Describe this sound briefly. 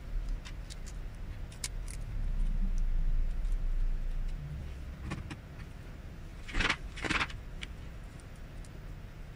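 Plastic Lego bricks clicking and clacking as pieces are handled and pressed together: faint, scattered sharp clicks.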